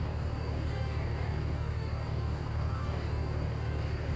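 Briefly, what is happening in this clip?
Cummins ISB 5.9-litre inline-six turbodiesel of a Thomas school bus idling steadily, heard from inside the bus at the front.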